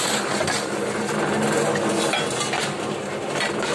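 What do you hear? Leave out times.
Concrete block-making machinery running, a steady mechanical drone with metallic clattering and rattling.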